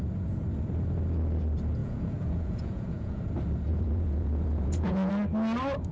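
Bus engine and road noise heard from inside the moving bus: a steady low rumble, strongest from about one to five seconds in.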